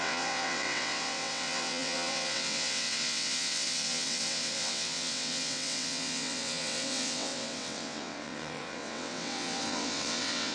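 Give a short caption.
Volvo 210 hydraulic excavator's diesel engine running and working.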